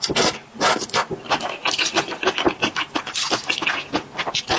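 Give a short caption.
Close-miked eating sounds of thick noodles in chilli sauce.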